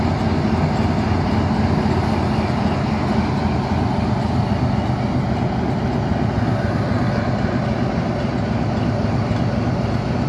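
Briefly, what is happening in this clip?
Class 60 diesel locomotive's eight-cylinder Mirrlees engine running steadily with a deep, even throb, heard close by from the platform.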